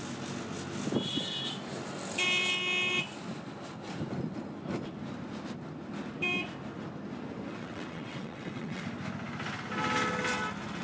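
Autorickshaw engine running under way through city traffic, heard from inside the open cabin, with vehicle horns honking four times: a short toot, then a long, loud blast about two and a half seconds in, a brief toot, and a lower-pitched horn near the end.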